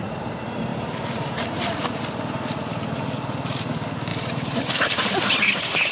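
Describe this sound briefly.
Long-tailed macaques squealing.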